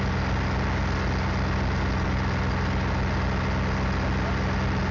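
An engine idling steadily with a constant low hum and an even hiss above it.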